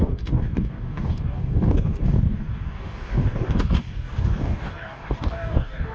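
Wind buffeting the microphone, a steady low rumble, with scattered sharp clicks and knocks of handling.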